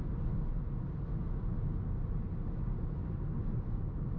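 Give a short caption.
In-cabin noise of a Toyota Corolla Touring Sports 2.0 Hybrid cruising at high speed on the autobahn: a steady low rumble of its 2.0-litre four-cylinder petrol engine with tyre and wind noise, heard from inside the car.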